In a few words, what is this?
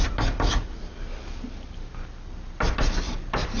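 chalk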